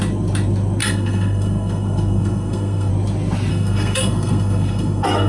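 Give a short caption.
A utensil clinking and scraping against mixing bowls as eggs are scraped out of a bowl into a stainless steel bowl: a scatter of small clicks.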